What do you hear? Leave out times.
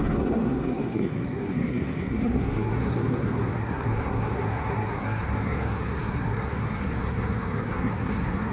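Buses and town traffic: a bus pulls away and a car drives past.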